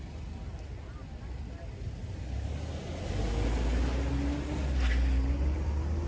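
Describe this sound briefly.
Street traffic rumble with a vehicle passing.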